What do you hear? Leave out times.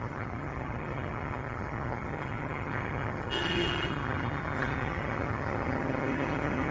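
Outdoor street ambience: steady traffic noise.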